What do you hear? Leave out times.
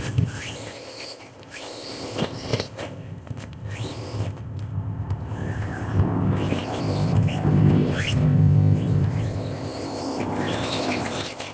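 Redcat Racing Caldera radio-controlled short course truck driving over a dry lawn: its motor whines up and down in pitch with repeated bursts of throttle, with its tyres scuffing through the grass and dirt.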